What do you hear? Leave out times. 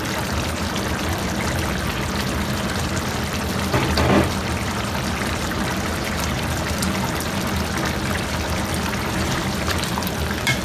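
Pork and pineapple adobo simmering and sizzling steadily in its sauce in a pan, stirred with a wooden slotted spatula.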